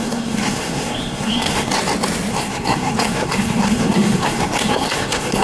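Irregular crackling and snapping of dry twigs and leaf litter close by, as someone moves about in a pile of dead brush.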